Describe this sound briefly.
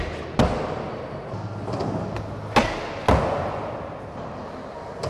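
Skateboard wheels rolling on a wooden skatepark floor.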